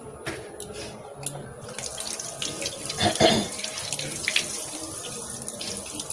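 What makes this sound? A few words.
water tap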